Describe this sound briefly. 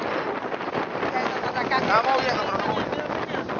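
Wind buffeting the microphone as a steady rushing noise.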